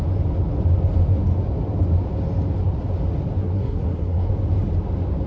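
Steady low rumble of a car moving at highway speed, tyre and engine noise heard from inside the cabin.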